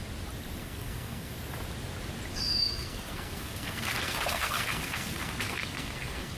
Recorded in the middle of Taylor-Massey Creek. Sounds of birds (mainly red-winged blackbirds), dogs, the creek, occasional passers-by on the recreational trail, susurration of leaves.